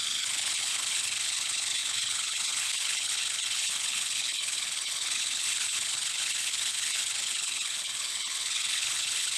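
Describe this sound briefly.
Homemade PVC engine-and-gearbox model running under electric power: a steady high whir of its small motor and plastic gears as the wheel spins.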